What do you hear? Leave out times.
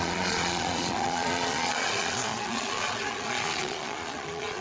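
Two drag-racing cars launching side by side down a drag strip, their engines at full throttle.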